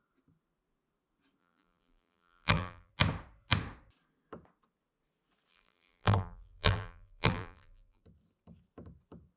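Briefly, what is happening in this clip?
Chisel being struck to chop a groove into a wooden board, in quick runs of three to five sharp blows with short pauses between runs.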